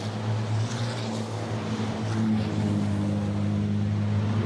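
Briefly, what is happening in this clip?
A pack of racing trucks on a circuit, their turbo-diesel engines running loudly together. The engine note is steady and steps in pitch a few times as the trucks change speed.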